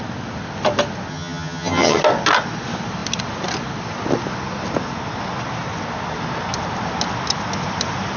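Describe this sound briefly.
Filter pliers clicking and knocking against a spin-on oil filter as it is worked loose by hand, with scattered metal clicks.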